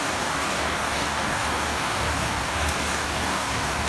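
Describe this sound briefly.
Heavy rain falling steadily on the ground and nearby roofs: an even, unbroken hiss.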